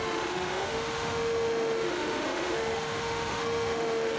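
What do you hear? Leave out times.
Bagless upright vacuum cleaner running as it is pushed back and forth over carpet: a steady motor whine with a rush of air, its pitch wavering slightly as the load changes.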